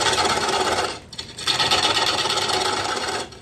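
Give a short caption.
Turning gouge cutting a spinning red cedar bowl blank on a wood lathe: a continuous rasping hiss of shavings coming off, with a fine rapid flutter from each turn of the blank.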